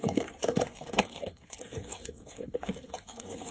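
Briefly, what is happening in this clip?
English bulldog chewing and crunching a peanut butter cookie, the crunches coming irregularly with short pauses in between.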